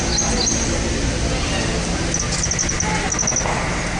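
Bird chirping: a few short, high-pitched chirps near the start and a quick run of chirps midway, over a steady low background noise.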